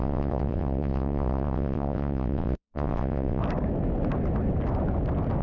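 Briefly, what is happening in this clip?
Victoria Falls' steady, heavy roar of falling water, deep and rumbling.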